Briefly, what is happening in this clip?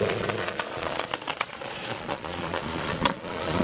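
Mitsubishi Lancer Evolution rally cars with turbocharged four-cylinder engines driven hard on gravel, the engine note climbing and dropping over and over as they run through the gears.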